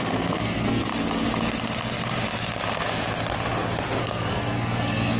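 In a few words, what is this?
tank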